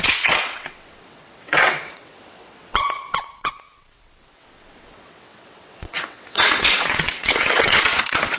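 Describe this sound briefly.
Thin plastic packets crinkling as they are torn open and handled, in three long bursts, with several short high squeaks of plastic rubbing against plastic.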